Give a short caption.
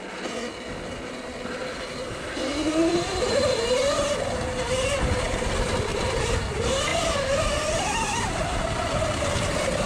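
Electric dirt bike's motor whining while riding.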